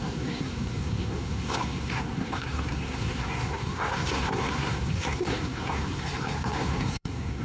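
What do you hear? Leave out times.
Irregular small splashes and sloshes of shallow water as people wade and grope with their hands through a flooded rice paddy.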